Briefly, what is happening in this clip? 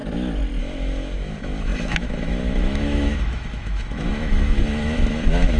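Snowmobile engine revving up and down again and again under load in soft snow, over a steady low rumble.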